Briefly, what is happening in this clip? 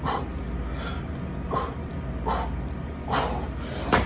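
A man breathing hard and grunting through six-count burpees.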